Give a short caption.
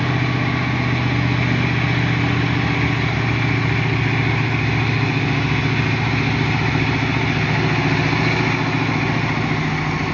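Heavy diesel engine of a Hino semi-trailer truck running steadily under load as the truck pulls slowly past, with a whine above the low engine note.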